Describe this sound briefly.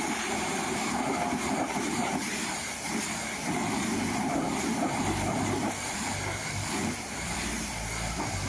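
High-pressure washer lance spraying water onto a truck's wheel and chassis.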